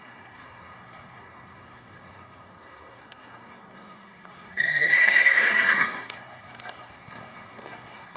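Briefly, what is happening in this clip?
Horse's hoofbeats, faint and soft, on arena sand, over a low hum.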